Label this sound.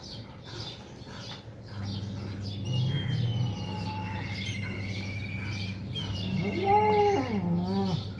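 cat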